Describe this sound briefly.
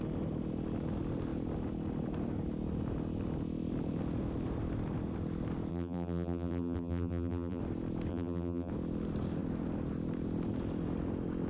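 Yamaha WR250R's 250 cc single-cylinder four-stroke engine running under way.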